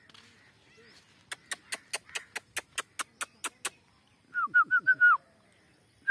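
A run of about a dozen sharp, evenly spaced clicks, then a bird calling twice, each call a quick run of about five short, falling whistled notes.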